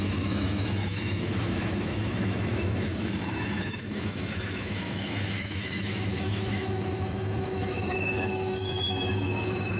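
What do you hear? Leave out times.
Freight train cars, mostly covered hoppers, rolling past close by: a steady low rolling noise from the wheels on the rails, with the wheels squealing in high tones that come and go and shift in pitch.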